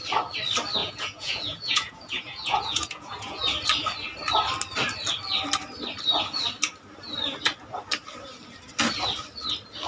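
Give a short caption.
Chickens clucking in the yard.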